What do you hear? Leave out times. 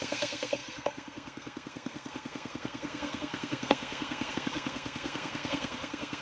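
Engine driving a circular-saw bench running steadily with a fast, even chug, while wooden slabs and a log knock and clatter against the saw table now and then.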